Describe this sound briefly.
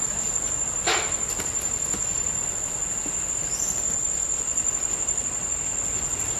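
An insect's steady high-pitched trill runs without a break. Scattered short chirps sound over it, with two or three sharp clicks.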